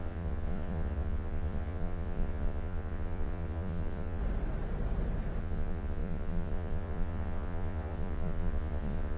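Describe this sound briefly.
Isuzu Erga city bus's diesel engine idling steadily while the bus stands still, heard from inside the passenger cabin.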